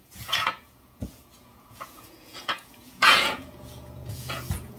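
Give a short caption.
Cloth rustling and small knocks and clicks as fabric is lifted and moved about on a sewing-machine table.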